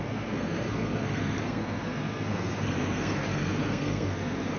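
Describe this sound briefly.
Several clone-engine racing karts (small single-cylinder four-stroke engines) running laps together on an indoor concrete track in a large hall. The engine noise is a steady, dense din that swells and fades slightly as karts pass.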